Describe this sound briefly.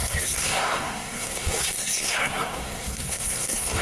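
Hands scooping dry, gritty red dirt and small stones and letting it pour and crumble through the fingers, giving crunchy, grainy rustling and trickling.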